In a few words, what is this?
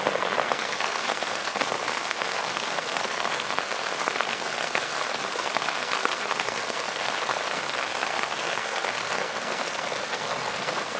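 rain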